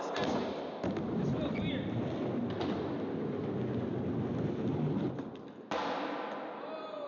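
Skateboard wheels rolling on a smooth concrete floor, a steady rumble that stops after about five seconds. The board clacks near the start and gives a sharp knock about six seconds in.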